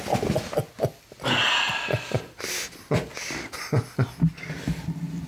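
A man's breathy laughter and puffing exhales in short bursts, right after a chiropractic neck adjustment.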